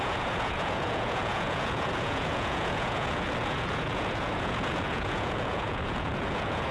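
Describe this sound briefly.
Loud, steady wind rush buffeting the microphone of a camera on a moving bicycle.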